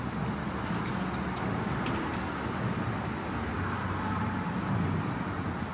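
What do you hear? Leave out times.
Metal fittings on a desktop flatbed screen printer's frame clicking and knocking faintly as they are adjusted by hand, over a steady background hum.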